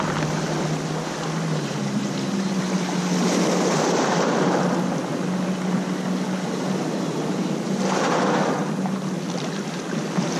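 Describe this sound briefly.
Black Sea surf.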